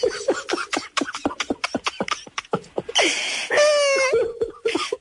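A man laughing hard in rapid, choppy bursts, with one longer breathy, falling laugh about three seconds in.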